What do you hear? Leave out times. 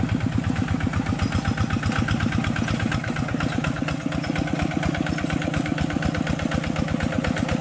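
Two-wheel hand tractor's single-cylinder diesel engine running steadily under load as it pulls a moldboard plough through wet paddy soil, in fast, even firing pulses.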